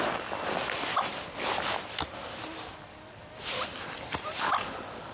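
Rustling of clothing and leaf litter as a seated hunter shifts and shoulders a shotgun, with a few short crunches (the loudest about a second in and near the end) and one sharp click a little over two seconds in.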